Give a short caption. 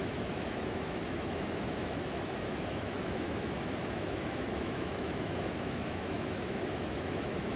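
Steady rush of falling river water from a small waterfall.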